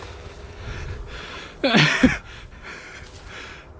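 Rustling and trampling through tall dry grass with camera handling, and one short call about two seconds in that falls in pitch.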